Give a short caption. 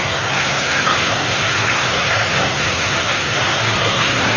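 A stream of water falling from a pipe into a fish tank, a steady splashing rush.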